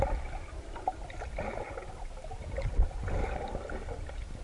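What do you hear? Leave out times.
Muffled water swishing and gurgling around a camera held underwater, in irregular patches over a steady low rumble.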